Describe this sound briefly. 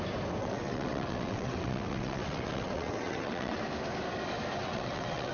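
Diesel locomotive horn sounding a long chord of several tones as a six-unit CSX lash-up passes.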